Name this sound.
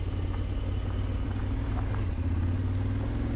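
motorcycle engine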